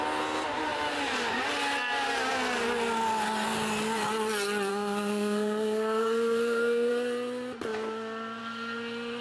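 Renault Clio rally car's engine running at high revs as the car passes at speed, the pitch dropping as it goes by and then holding steady as it pulls away. A single sharp crack comes about seven seconds in.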